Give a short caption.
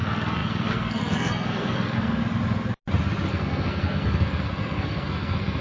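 Motor scooter engine running steadily with a low hum.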